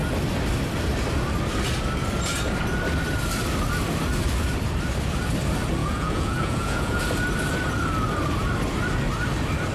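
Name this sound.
siren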